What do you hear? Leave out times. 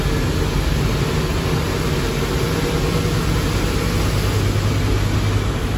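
Scania K230UB bus drivetrain heard through an open floor hatch: the ZF Ecomat IV 6HP504C automatic gearbox and the 9.3-litre Scania DC09 engine running under way.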